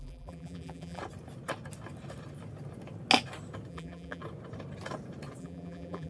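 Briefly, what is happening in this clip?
Small scattered clicks and ticks from hands handling a thin metal wire and small parts.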